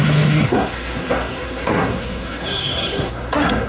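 Oven and tray handling in a bakery kitchen: a steady low hum stops abruptly early on, then come a few sharp knocks and clicks, the loudest near the end, like a metal oven door and baking tray, with a faint short beep in between.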